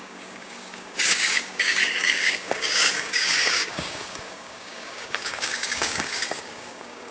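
Yellies spider toy buzzing and rattling as it skitters across the rug, in a few short spells over about three seconds, then only faint scattered clicks.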